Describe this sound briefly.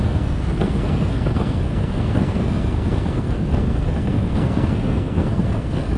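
Steady wind rushing over the microphone, with a low road rumble, from a vehicle driving along an open road.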